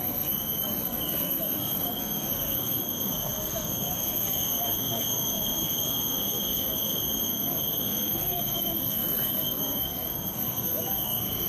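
A steady, high-pitched drone of tropical forest insects, one unbroken shrill tone with higher overtones, over a low rumble.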